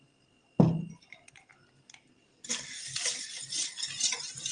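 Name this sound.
whisk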